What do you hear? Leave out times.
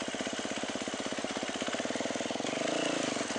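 Enduro dirt bike engine running as the bike is ridden, at a mostly steady pitch and level.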